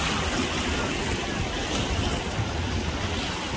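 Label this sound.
wind and waves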